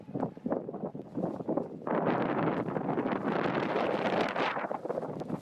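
Sandstorm wind buffeting a phone's microphone, with a loud, sustained rushing gust from about two seconds in that eases off near the five-second mark.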